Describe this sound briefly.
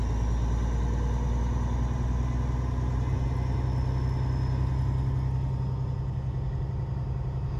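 Semi truck's diesel engine running steadily, heard from inside the cab.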